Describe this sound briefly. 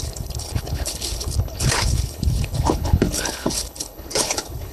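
Broth simmering in a plov kazan with a wet dribbling and bubbling sound as rice is spread over it, with several sharp clicks and scrapes of a metal skimmer against the pot.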